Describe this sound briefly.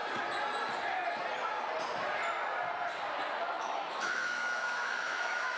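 Gym crowd chatter with a basketball being dribbled and sneakers squeaking on the hardwood.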